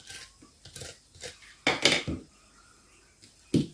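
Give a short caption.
Kitchen knife cutting and scraping through a small shark's flesh along the bone: a string of short, irregular slicing and scraping sounds.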